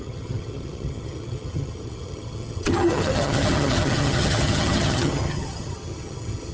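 The 1955 Chevrolet 6100 truck's inline-six engine is cranked on the starter about two and a half seconds in, trying to start on a newly fitted fuel pump. The loud cranking lasts about two and a half seconds, then stops suddenly.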